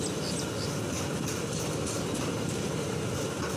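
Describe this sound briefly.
Freight train of flat wagons rolling past on the rails: a steady rumble of wheels with clickety-clack and scattered high metallic clicks and squeals.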